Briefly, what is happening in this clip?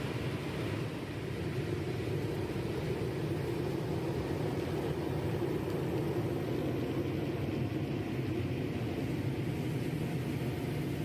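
Car wash air dryer blowers running on the car, heard from inside the cabin: a loud, steady rush of air.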